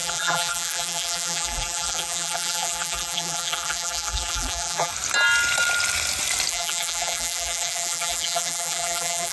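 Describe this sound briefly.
Potato wedges frying in hot oil in a metal pot, a steady sizzle. A knife clinks and scrapes against the pot now and then as the wedges are turned.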